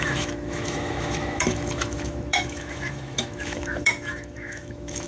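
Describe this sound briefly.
Pulled pork being stirred into barbecue sauce in a pot: a soft wet mixing sound broken by several sharp knocks of the utensil against the pot.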